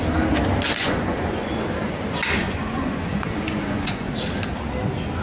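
Handling noise from a handheld camera being carried around: a few sharp clicks over a faint background, the loudest about two seconds in.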